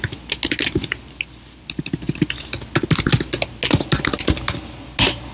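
Computer keyboard typing: quick runs of faint keystrokes as an address is typed, then one louder single click about five seconds in.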